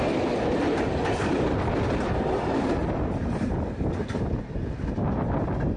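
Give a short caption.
Diesel locomotive running as it approaches, its engine hum growing louder.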